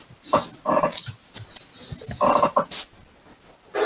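A dog whining faintly in a few short bursts, the loudest about two seconds in, picked up through a video-call microphone.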